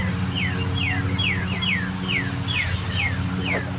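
A bird calling over and over: a quick series of short downward-slurred chirps, about two a second, over a steady low drone.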